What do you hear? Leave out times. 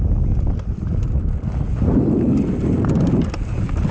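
Wind buffeting a helmet camera's microphone as a mountain bike descends a dirt trail, with the tyres rolling over the dirt and frequent knocks and rattles from the bike over bumps.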